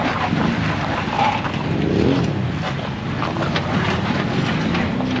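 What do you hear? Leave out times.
Off-road vehicle engine running, its revs rising and falling, with scattered knocks and clicks throughout.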